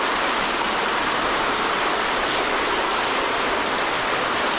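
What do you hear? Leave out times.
Underground cave river rushing over and around rocks: a loud, steady sound of flowing water.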